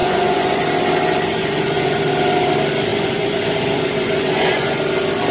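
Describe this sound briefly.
A power cutting tool running continuously, with a steady whine whose pitch shifts slightly now and then.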